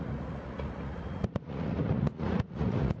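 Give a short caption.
Aerial firework shells bursting.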